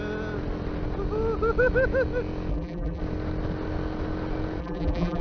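Motorcycle riding at steady road speed: wind rushing over the microphone, with the engine's steady hum beneath it. A little over a second in, a quick run of about six rising-and-falling pitched notes sounds for about a second.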